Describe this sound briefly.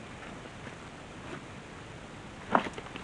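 A few scattered sharp clicks and snaps over a quiet outdoor background.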